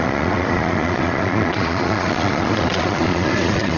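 A vehicle's engine running steadily, heard from inside the cab, with a low hum and a few faint clicks.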